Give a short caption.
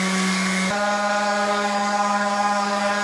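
Bauer random orbital sander running on the weathered wood of a carved nameboard.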